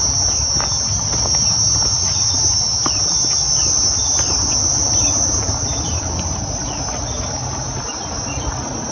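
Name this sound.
insect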